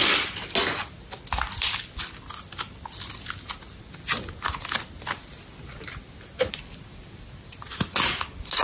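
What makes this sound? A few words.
plastic bag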